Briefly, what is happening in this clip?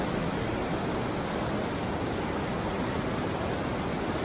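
A steady, even rushing hiss with no distinct events.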